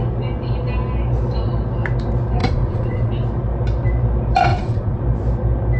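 Light kitchen-handling taps and clinks over a low steady hum, with one sharp knock about four seconds in as a plastic measuring cup is set down on the counter.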